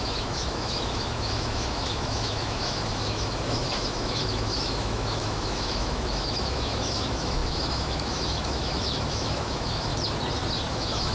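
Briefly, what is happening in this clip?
Outdoor ambience: many small birds chirping rapidly and high-pitched throughout, over a steady low background rumble.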